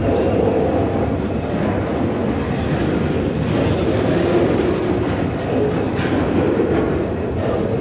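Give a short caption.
Freight train rolling steadily past: the steel wheels of container-loaded flatcars clattering over the rail joints with a continuous rumble.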